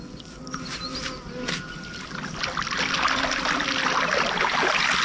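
A yabby net hauled through shallow, muddy dam water: water swishing and trickling through the mesh, growing louder over the last few seconds as the net comes in to the bank, with a single light click about two seconds in.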